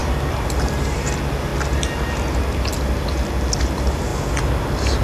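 Eating sounds: fingers mixing rice on steel plates and chewing, with scattered small, faint clicks over a steady low hum.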